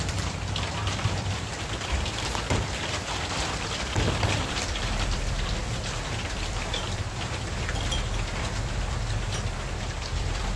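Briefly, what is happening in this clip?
Rain falling as a steady fine pattering.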